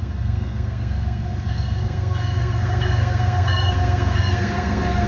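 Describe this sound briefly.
Freight train passing.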